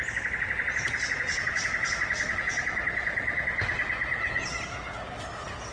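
Wild animal calls: a long, rapid trill of evenly spaced pulses on one steady pitch, which fades out about four and a half seconds in. Short high chirps of birds sound over it.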